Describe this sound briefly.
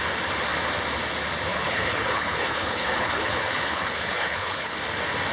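Aircraft engines running steadily: an even, loud rush with a thin, steady high whine.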